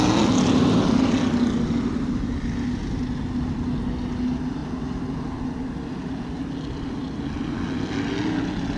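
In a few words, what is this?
race car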